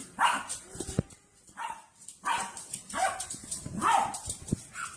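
Small dog barking excitedly in a run of short, sharp barks, about one or two a second, with a couple of dull thumps in between.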